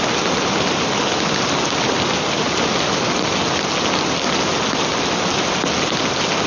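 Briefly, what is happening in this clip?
Steady rain hiss with irregular sharp crackles and pops from a burning wood fire.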